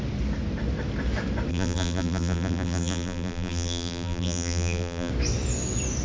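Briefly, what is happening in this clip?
Bird calls over a steady low rumble.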